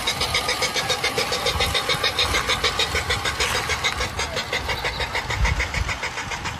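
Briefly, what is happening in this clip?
G-scale Bachmann Big Hauler 4-6-0 model steam locomotive running along garden track with a cattle car in tow.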